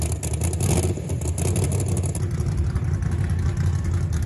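A car engine running at idle: a loud, steady low rumble.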